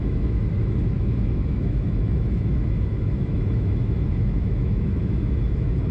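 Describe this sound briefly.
Cabin noise of a Boeing 737-500 on approach, heard from a window seat beside the engine: a loud, steady low rumble of airflow and its CFM56-3 turbofan engines, with a faint steady whine on top.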